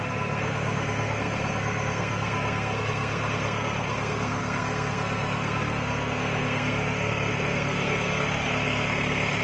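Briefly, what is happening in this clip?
Engine running steadily at an even speed, heard close up from on board the vehicle.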